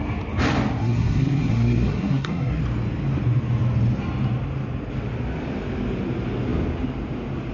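Freight elevator running: a low, steady rumble with a hum under it, and one sharp knock just under half a second in.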